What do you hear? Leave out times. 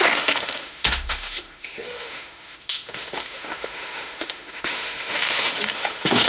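Large cardboard shipping box being opened by hand: cardboard flaps and panels rubbing, scraping and crinkling in several loud, noisy bursts.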